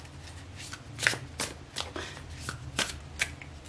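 A tarot deck being shuffled by hand: a string of short, sharp card slaps, two or three a second, the loudest about a second in, over a steady low hum.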